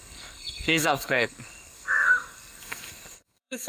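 Crow cawing: two loud harsh caws a little over half a second in, then a fainter third caw.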